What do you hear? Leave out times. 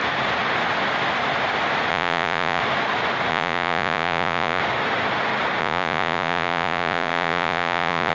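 Heavy tropical rain pouring steadily onto palm fronds and dense foliage, an even, unbroken hiss.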